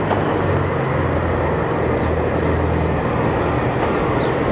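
Steady industrial drone from a potash mill: a constant low hum under an even noisy rush, unchanging throughout.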